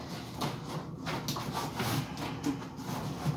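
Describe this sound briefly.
Cardboard shipping box being opened and handled by hand: rustling and scraping of cardboard, with a few short knocks.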